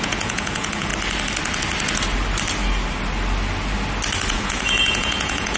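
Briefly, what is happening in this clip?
Pulsed fiber laser welder firing on a flange pipe, each pulse a sharp tick in a fast, even rattle that breaks off briefly several times and starts again.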